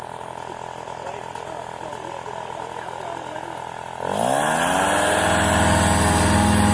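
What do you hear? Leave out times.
Powered paragliding trike engine and propeller idling.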